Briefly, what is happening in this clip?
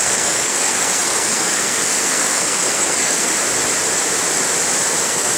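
Fast, shallow river running over rocks in white-water rapids: a steady, even rushing of water.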